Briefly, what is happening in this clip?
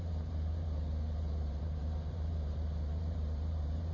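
Engine of a 1959 26-foot steel trawler running steadily under way: a constant deep hum, with the wash of the boat's wake over it.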